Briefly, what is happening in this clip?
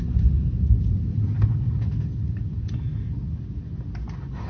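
Hands working paper on a tabletop: soft rubbing and scratching as liquid glue is applied to a strip of patterned paper and the strip is pressed and smoothed onto a paper box.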